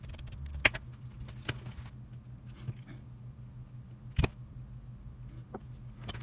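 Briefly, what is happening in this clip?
Small plastic and metal slot-car parts clicking and tapping in the hands as a wheel axle and motor are fitted into the chassis.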